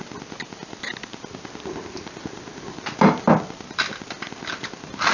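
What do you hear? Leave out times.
A spatula scraping thick, sticky warabi-mochi dough out of a nonstick saucepan, in short irregular scrapes and light taps.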